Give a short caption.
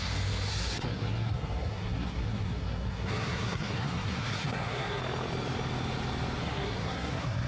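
Heavy armoured military vehicle engines running with a steady low drone.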